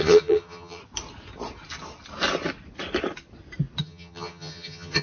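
Eating sounds at a meal: chopsticks tapping porcelain bowls, soup being sipped and food chewed, heard as scattered light clicks and small mouth sounds.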